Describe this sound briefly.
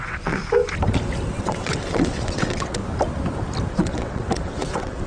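Irregular knocks and clicks from a plastic fishing kayak and its rod and reel as a large catfish is fought on the line, over a low steady rumble of wind and water.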